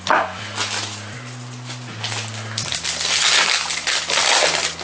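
Sharp click about a third of a second in, then about two seconds of loud crackling and crinkling as a foil trading-card booster pack is handled and torn open.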